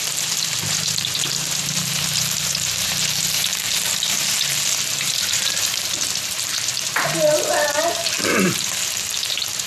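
Slabs of skin-on pork belly deep-frying in hot oil in a wok: a steady sizzle with many small crackles as the skin crisps.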